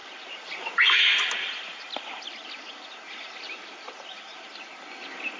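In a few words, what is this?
camera shutter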